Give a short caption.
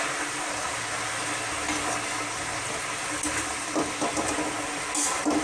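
Bengali mustard-gravy fish curry (bhola bhetki jhal) bubbling and sizzling in a pan on a gas burner.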